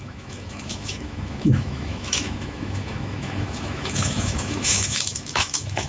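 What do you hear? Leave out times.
A small knife slitting open a plastic bubble-wrap mailer.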